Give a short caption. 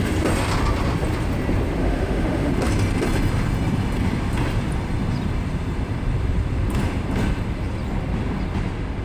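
Passenger train coaches rolling past, their wheels clicking over rail joints, often in quick pairs, above a steady rumble. Late on, the clicks thin out and the rumble fades as the last coach pulls away.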